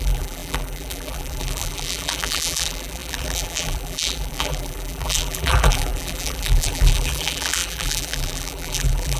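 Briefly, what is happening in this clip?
Origami paper being folded and creased by hand: faint, irregular crinkles, clicks and scrapes as the corners of a thick, many-layered square are pressed flat, with occasional soft thumps against the table.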